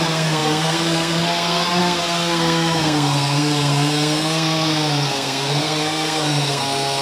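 A small engine, such as a petrol power tool, running steadily, its pitch wavering and stepping up and down several times as the throttle changes.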